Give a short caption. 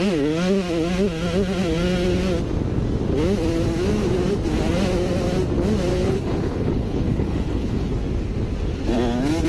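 KTM 125cc two-stroke motocross engine ridden hard, its note climbing and falling sharply as the throttle is worked.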